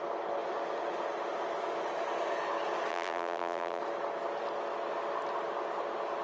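MAN Lion's City G articulated bus heard from inside the passenger cabin while moving: a steady drone from the engine and driveline over road noise, with a few faint rattles.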